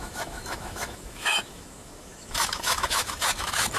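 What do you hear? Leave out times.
Kitchen knife chopping vegetables finely on a wooden chopping board: a single stroke.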